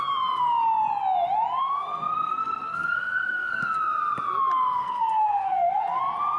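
Emergency vehicle siren in a slow wail, its pitch falling and rising about once every four and a half seconds, dipping lowest twice.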